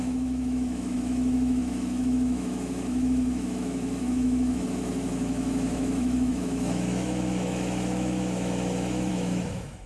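Lamborghini Gallardo Superleggera V10 with the stock muffler, catalytic converters removed and remote exhaust valves, running stationary. It takes a series of light revs about once a second, settles to a steady idle, then shuts off about nine and a half seconds in.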